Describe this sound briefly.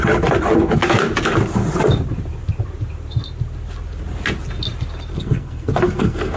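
Cats pawing and scratching at a cardboard box, with scrapes and taps of claws on the cardboard and paws on a wooden floor.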